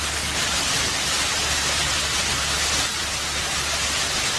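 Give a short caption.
Wooden river boat under way: a steady rushing noise of water and air past the open sides over a low, even engine hum.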